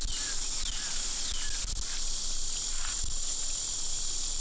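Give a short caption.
Steady high chirring of crickets over a low rumble.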